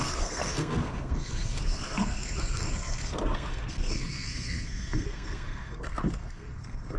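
Water slapping and lapping against the hull of a small drifting boat over a steady low rumble, with a few light knocks.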